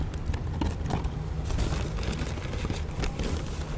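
Crunching and crackling of crispy onion rings being eaten and their paper carton being handled, many short crackles over a steady low rumble.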